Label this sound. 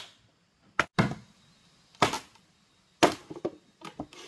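knocks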